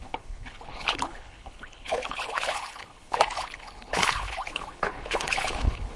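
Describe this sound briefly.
A hooked crappie thrashing and splashing at the water's surface as it is brought in, in a few separate splashes, with several sharp clicks and knocks in between.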